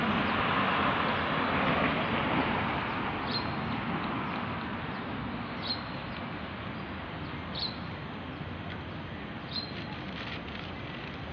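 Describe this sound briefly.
A car passing on the road.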